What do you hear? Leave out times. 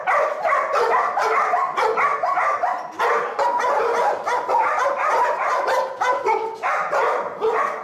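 Dogs in boarding-kennel runs barking rapidly and almost without pause, the barks overlapping.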